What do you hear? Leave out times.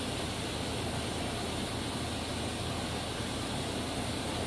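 Bread-dough production line running, with the large dough divider, the inclined dough conveyor and their motors giving a steady, unchanging mechanical drone with a low hum underneath.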